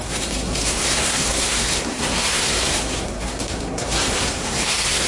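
Tissue paper and plastic wrapping rustling and crinkling in several surges as a leather handbag is unwrapped and pulled free.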